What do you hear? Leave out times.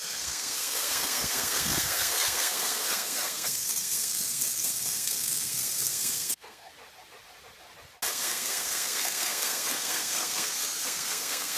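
Garden hose spraying water onto a car's windshield and hood.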